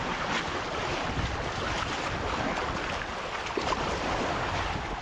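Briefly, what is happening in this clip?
Wind buffeting the microphone over choppy lake waves washing against the shore, with water splashing now and then as a fish is rinsed by hand in the shallows.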